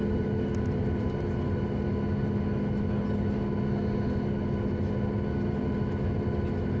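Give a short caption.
Steady cabin noise of a Boeing 737 MAX 8 standing still with its CFM LEAP-1B engines at idle: an even rumble with several steady hums.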